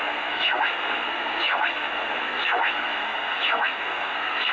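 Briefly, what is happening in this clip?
Shortwave signal on 4575 kHz from a Grundig G8 Traveler II portable radio.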